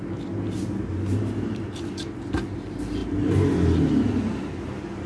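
Low engine hum that swells and fades about three to four seconds in, over a steady background hum, with a few faint ticks.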